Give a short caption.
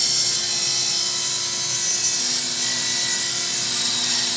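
Small benchtop table saw running and cutting pallet-wood boards.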